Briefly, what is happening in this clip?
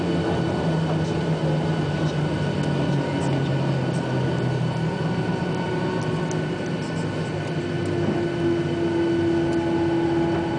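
Jet airliner's engines and airflow heard inside the cabin during the landing rollout.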